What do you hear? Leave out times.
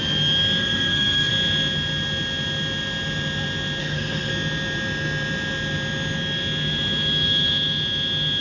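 Tu-154 airliner's rear-mounted jet engines heard from inside the cabin: a steady rumble with a high whine.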